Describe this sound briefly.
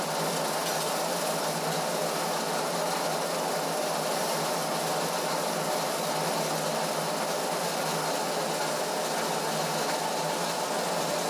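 Diesel injection pump test bench running steadily, its drive turning an Isuzu 4JB1 rotary injection pump: a constant mechanical whir and hum with no change in speed.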